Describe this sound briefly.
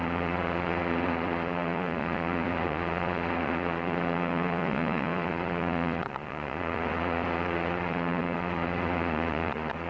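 Steady hiss and hum of an open space-to-ground radio link, with a slow pulsing in the low hum.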